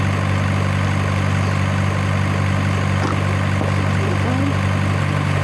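Steady, unchanging low engine idling drone, like a big truck at idle, with two faint clicks about halfway through.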